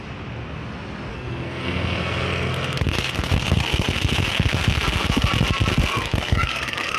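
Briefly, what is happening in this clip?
Ground fountain firework spraying sparks.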